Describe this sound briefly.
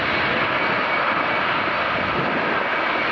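Boeing 747-400's four jet engines at takeoff thrust during the takeoff roll.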